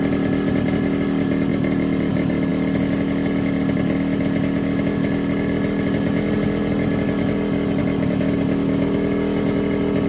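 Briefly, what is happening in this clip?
Yamaha RX100's two-stroke single-cylinder engine running steadily at idle after a rebuild with a new piston and reed valve, firing on a borrowed old-model Hero Splendor ignition coil. There is no knock or piston noise from the engine.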